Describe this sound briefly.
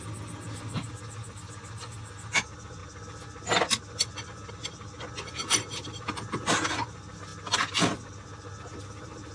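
Irregular sharp metallic clicks and knocks from steel kingpin and stub-axle parts being handled and worked by hand, over a steady low machine hum.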